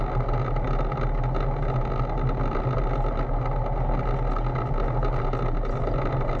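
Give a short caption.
Foxbat A22LS light aircraft's engine and propeller running steadily at low power while taxiing, heard from inside the cockpit as a loud, even drone.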